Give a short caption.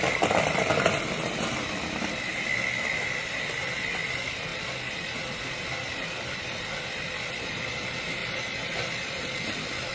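A small motor running steadily with a faint whine.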